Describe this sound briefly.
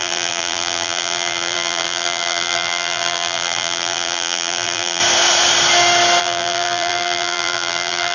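CNC router spindle carving into a wooden panel: a steady high whine over a dense cutting hiss, with short higher tones coming and going as the bit moves through the wood.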